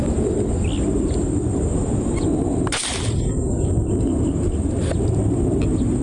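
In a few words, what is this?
airgun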